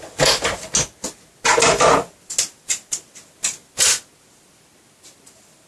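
A string of short clicks, knocks and paper rustles as craft materials are handled, the loudest knock about four seconds in.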